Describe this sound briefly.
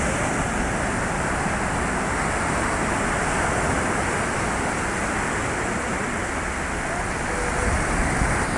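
Sea surf: small waves breaking and washing over the sand in a steady rush.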